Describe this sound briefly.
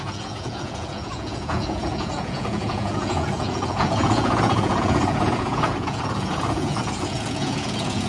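Big Thunder Mountain Railroad mine-train roller coaster cars rolling along their track, with a continuous low clatter and rush of air.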